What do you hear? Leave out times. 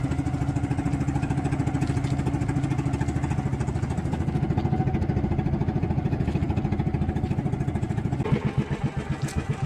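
Motorized outrigger boat's engine running steadily under way.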